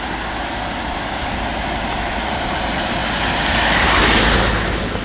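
A car driving past on a narrow road: its engine and tyre noise grows, is loudest about four seconds in, then fades away.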